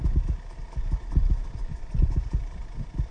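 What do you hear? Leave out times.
KTM 300 XC-W two-stroke single-cylinder dirt bike riding a rough trail, its engine note rising and falling under heavy wind buffeting and the clatter of the bike over rocks and roots.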